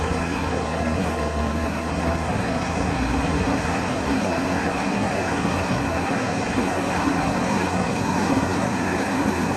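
Caterpillar crawler bulldozer's diesel engine running steadily, a deep even drone with no change in pitch.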